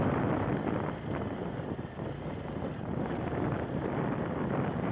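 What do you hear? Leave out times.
Honda scooter engine running while riding, with heavy wind buffeting on the microphone, which is the loudest part of the sound.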